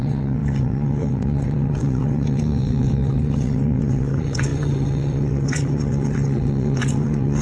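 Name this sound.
puzzle toy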